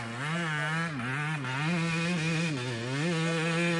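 Dirt bike engine revving up and down over and over, roughly once a second, as it is ridden on a steep rutted dirt hill track.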